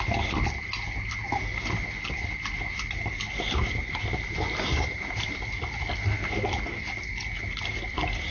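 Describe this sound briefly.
Rottweiler mother licking and nosing her newborn puppy, with scattered short rustles and clicks from gloved hands and tissue paper handling the pup, over a steady high-pitched whine.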